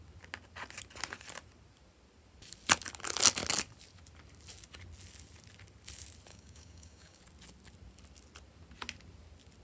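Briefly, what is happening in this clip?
Plastic clay packets crinkling as they are cut open with scissors, torn and squeezed to push the clay out. The rustling comes and goes.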